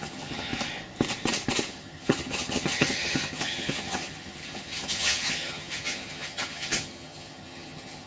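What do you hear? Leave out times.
Foam sponge dauber dabbing paint onto a piece of cardboard while the cardboard is handled.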